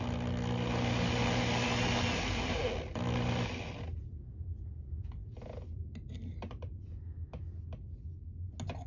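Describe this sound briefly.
Electric drill with a keyed chuck spinning a brass part on a threaded rod.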